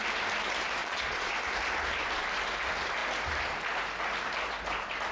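Audience applauding: steady clapping of many hands.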